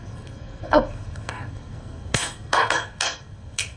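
Fingers snapping: five sharp snaps starting about halfway in, unevenly spaced.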